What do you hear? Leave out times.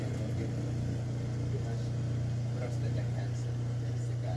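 Electric horizontal slow (masticating) juicer running, its motor giving a steady low hum while produce is pressed down its feed chute.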